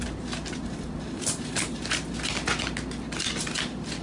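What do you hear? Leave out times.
A deck of oracle cards being shuffled and handled by hand: irregular clusters of quick card clicks and flutters, over a steady low hum.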